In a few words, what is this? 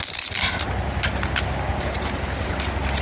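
firewood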